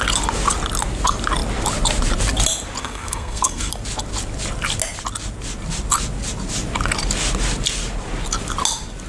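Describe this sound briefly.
Bubblegum chewed and cracked close to the microphone.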